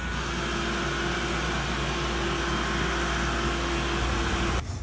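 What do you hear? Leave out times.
Roborock E25 robot vacuum running: a steady hiss with a hum.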